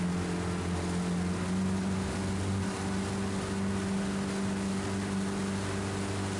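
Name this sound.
motorboat engine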